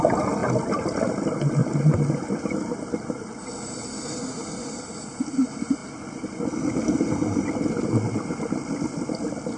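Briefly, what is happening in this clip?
Scuba diver breathing through a regulator underwater: a short hiss on each inhale.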